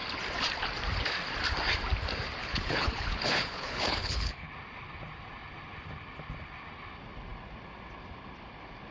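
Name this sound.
footsteps in water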